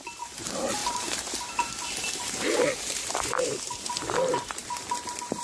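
A flock of sheep bleating a few times, faint and spread out, with a thin high ting repeating several times a second.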